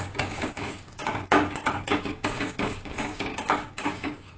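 Metal spatula scraping and knocking against a metal pot, stirring thick semolina halwa in quick, repeated strokes.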